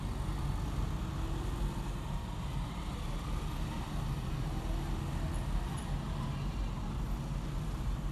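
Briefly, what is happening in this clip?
Steady city street traffic rumble.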